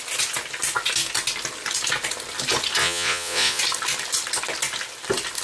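Eggs frying in plentiful, very hot extra virgin olive oil: a steady sizzle with frequent sharp crackles and pops of spitting oil as the whites puff and bubble.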